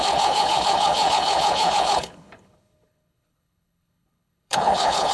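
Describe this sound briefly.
Massey Ferguson 178's four-cylinder Perkins diesel cranked on the starter motor at full throttle, turning over evenly without firing, with its injector lines loosened to bleed air from the fuel system.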